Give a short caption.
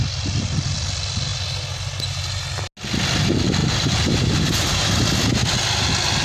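John Deere tractor's diesel engine running steadily under load as it pulls a tillage implement through the soil, a low rumble.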